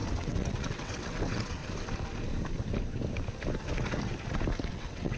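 Wind buffeting the camera microphone over the rolling noise of a Vitus Mythique 27 VRX mountain bike's tyres on a loose gravel and dirt trail descent, with scattered clicks and rattles from the bike over rough ground.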